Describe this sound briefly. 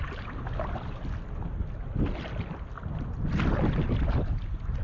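Paddle strokes splashing as an inflatable kayak is paddled through the water, over a steady low rumble of wind on the microphone.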